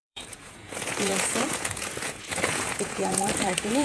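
Woven plastic sack rustling and crinkling as it is handled and tipped, with fertiliser spilling onto the soil; it starts abruptly a moment in.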